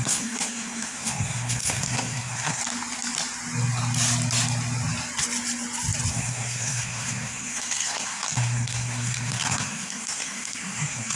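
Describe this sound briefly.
Plastic supplement pouch crinkling and rustling as it is handled and opened.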